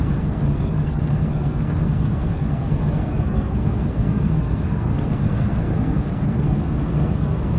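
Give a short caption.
Steady low drone of a truck on the move, heard from inside the cab: engine and road noise holding an even pitch throughout.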